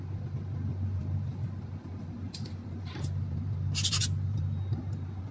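Steady low room hum with a few brief rustling handling noises as fingers work fine thermocouple wires through a small assembly part. The loudest rustle comes about three and a half seconds in, and the sound cuts out briefly just before the end.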